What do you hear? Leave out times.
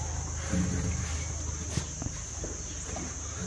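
Steady high-pitched insect chorus, with scattered faint clicks and knocks.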